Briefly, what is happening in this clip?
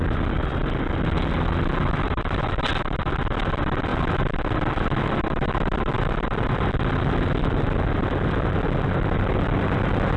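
Road and engine noise inside a moving car, picked up by a dashcam's microphone.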